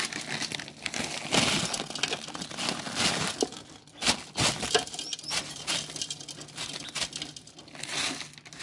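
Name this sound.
cooking pot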